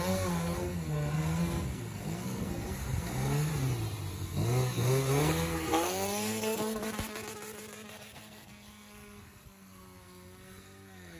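Off-road car's engine revving up and down again and again, about once a second, then held at a steady pitch from about halfway through. It grows fainter, then louder again near the end.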